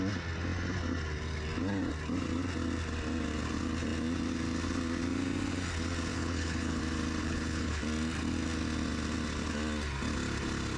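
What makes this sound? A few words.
dirt bike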